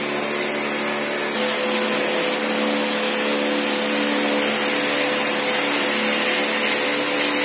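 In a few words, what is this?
machine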